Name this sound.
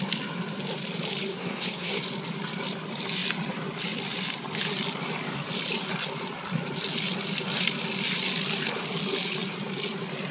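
water hose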